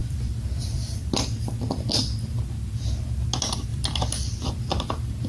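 Plastic LEGO bricks being handled and pressed onto a build: a scattering of sharp clicks and clacks, the loudest about two seconds in.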